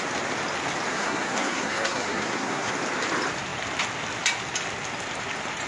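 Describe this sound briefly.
Heavy downpour falling on a flooded street and pavement: a steady hiss with frequent sharp ticks of drops striking nearby surfaces.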